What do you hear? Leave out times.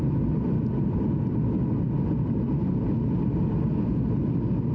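Steady cabin noise inside a Boeing 737-900ER: the rush of air and hum of its CFM56-7B engines, loud and unchanging, with a thin steady tone running through it.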